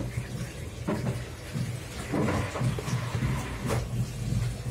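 Hands tossing and turning a heap of chopped alfalfa and herbs in a wooden bowl: faint rustling, with a few short taps, the sharpest right at the start.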